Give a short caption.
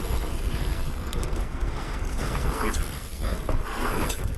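Wind buffeting the microphone over the rumble of mountain bike tyres rolling on dirt, with a few knocks from the bike as it rides over the jumps.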